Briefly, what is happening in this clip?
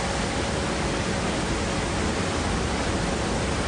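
Wind rush and engine noise through the open paratroop door of a military transport aircraft in flight: a loud, even rushing.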